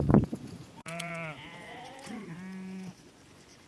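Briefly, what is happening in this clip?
Bleating from the herd's sheep and goats.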